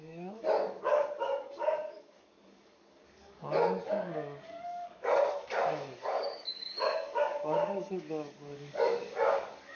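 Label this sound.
dog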